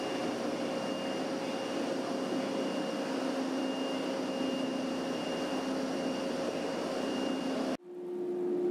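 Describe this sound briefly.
Steady drone of dairy manure-processing machinery: a solids separator running with a few steady pitches.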